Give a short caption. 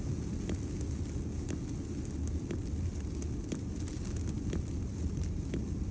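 Heavy rain pelting a car's windshield and roof as many small ticks, over a steady low rumble of tyres on the wet highway and wind, heard from inside the cabin.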